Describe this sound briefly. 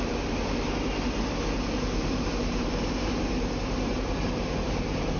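Diesel engine of an Escorts F17 pick-and-carry crane running as the crane moves closer.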